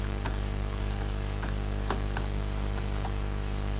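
Typing on a computer keyboard: about ten irregularly spaced key clicks, over a steady low electrical hum.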